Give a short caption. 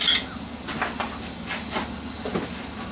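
Hand tools working at the wiring of a CRT monitor's deflection yoke.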